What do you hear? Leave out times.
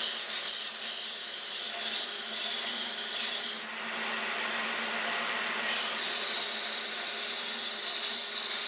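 Benchtop power sander's motor running steadily while a pine whirligig wing is pressed against the abrasive in three stretches of rasping hiss.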